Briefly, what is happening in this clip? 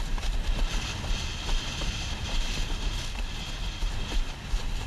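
Windsurf board sailing at speed over chop: water rushing and hissing along the hull, with frequent irregular knocks and slaps as the board hits the waves. Heavy wind rumble on the boom-mounted camera's microphone.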